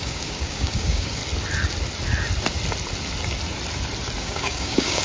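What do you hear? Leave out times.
Chicken pieces and ground spices frying in an open aluminium pot over a wood fire: a steady sizzle that grows louder, with a low rumble underneath and a few faint clicks.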